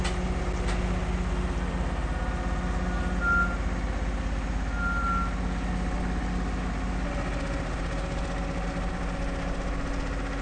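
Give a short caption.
Heavy-haulage truck's diesel engine running steadily under a multi-axle load.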